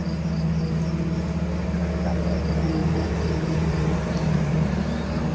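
An engine running steadily with an even low hum.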